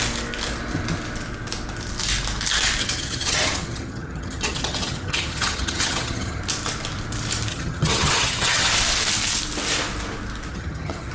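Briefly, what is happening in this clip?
Trading-card packs in shiny foil wrappers being handled and opened, with the cards inside shuffled: irregular crinkling and rustling broken by many sharp clicks and snaps.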